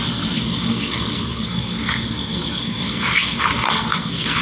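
Steady high-pitched drone of insects, with a short cluster of sharp clicks and rustles about three to four seconds in, the loudest near the four-second mark.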